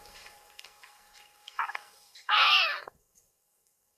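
Kitten meowing: a short mew about halfway through, then a longer, louder mew whose pitch drops at the end.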